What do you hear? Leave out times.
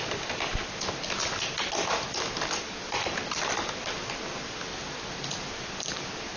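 Typing on a computer keyboard.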